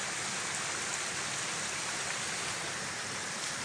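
Floodwater rushing steadily through a culvert and down a flooded channel, an even, unbroken rush of water.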